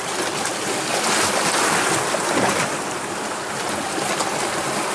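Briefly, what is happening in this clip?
Sea waves.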